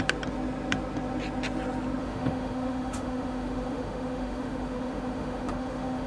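RV furnace blower fan running with a steady hum, still going after the furnace has been switched off at the thermostat. A few light clicks in the first two seconds from the Dometic wall thermostat's buttons being pressed.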